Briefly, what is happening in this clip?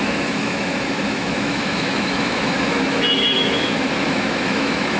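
Construction machinery running steadily, a small engine close by together with a tracked excavator, with one constant engine note throughout.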